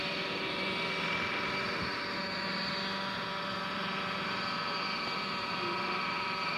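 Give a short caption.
Radio-controlled model helicopter with a small combustion engine running at flying speed, a steady high-pitched engine and rotor whine.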